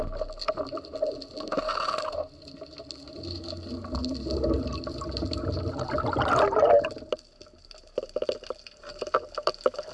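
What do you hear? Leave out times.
Underwater sound picked up by a camera on a spearfishing speargun: water rushing and bubbling in several louder surges, over constant scattered crackling clicks and a steady hum.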